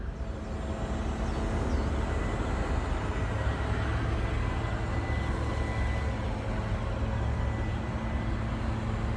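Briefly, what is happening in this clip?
Steady low rumble of a distant engine, with a faint steady hum running through it.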